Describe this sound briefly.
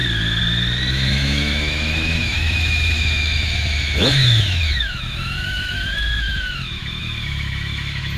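Triumph Daytona 675's three-cylinder engine, fitted with an Arrow aftermarket exhaust, running at low revs at a crawl.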